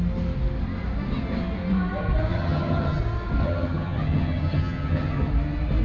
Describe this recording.
First Full Moon Festival, Aircraft flying through, A lot of tourists, Please turn up the volume, Binaural recordings, Zoom H4n+ Soundman OKM II